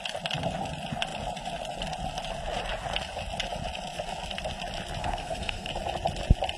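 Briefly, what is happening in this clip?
Underwater ambience.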